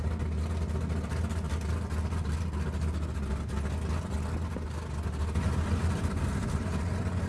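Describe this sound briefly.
Drag car's engine running with a loud, low rumble after its burnout.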